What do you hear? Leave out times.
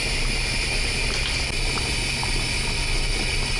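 Pot of lamb, cowpea and tarhana stew boiling on the stove.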